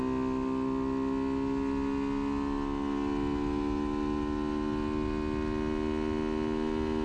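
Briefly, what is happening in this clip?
Tuned 125cc motorbike engine with reworked intake and exhaust, heard from the rider's seat under way.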